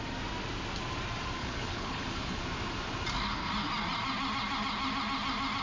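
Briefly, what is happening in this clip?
Chrysler 440 big-block V8 on an engine run stand being started hot, to see whether it fires right back up.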